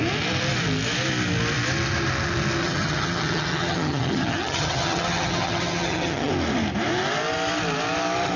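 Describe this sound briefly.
High-horsepower mud bog truck engine revving hard, its pitch swinging up and down many times in quick succession.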